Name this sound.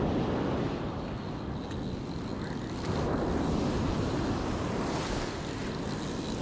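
wind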